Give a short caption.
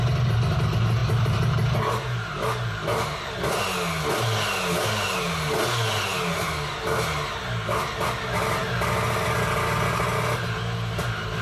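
Two-stroke Vespa scooter engine with a VMC GS125 cylinder kit and SIP Road exhaust, running on a roller dyno.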